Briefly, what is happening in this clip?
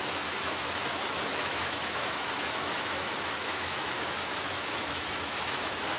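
Heavy rain pouring down in a steady, even rushing hiss.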